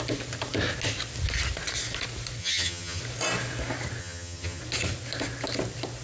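Scattered clicks and light knocks of small one-handed bar clamps being set and tightened, with aluminium frame parts shifting on a wooden workbench.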